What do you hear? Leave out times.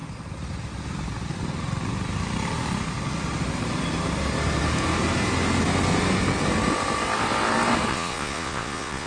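Yamaha R15's 155 cc single-cylinder engine running as the bike is ridden slowly in traffic, its note rising and falling with the throttle, mixed with the sound of other motorcycles riding alongside.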